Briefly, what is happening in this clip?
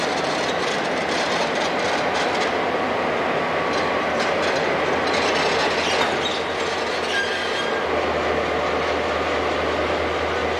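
Algoma Central diesel locomotive running as it rolls slowly through an engine house.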